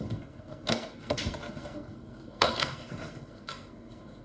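Stiff clear plastic packaging crackling and clicking as it is handled and slid off a cardboard tray. The sharp crackles come in irregular clusters: about a second in, and loudest near the middle.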